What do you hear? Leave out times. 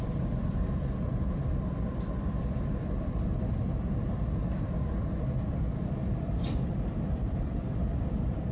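227 series electric multiple unit running along the line, heard from just behind the driver's cab: a steady rumbling ride noise with faint steady tones over it and a few sharp clicks.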